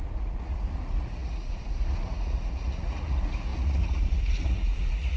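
Wind buffeting the microphone with a deep rumble, over choppy water sloshing. About three and a half seconds in it grows louder and hissier as the kiteboard gets moving and throws spray.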